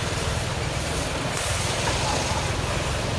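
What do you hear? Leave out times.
Motorcycle taxi engine running with a steady low rumble as it rides through dense city traffic beside buses and taxis, with road and traffic noise all round.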